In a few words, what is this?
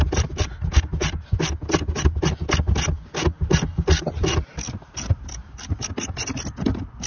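ratchet wrench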